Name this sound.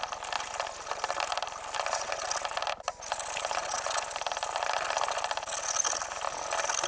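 whetstone sharpening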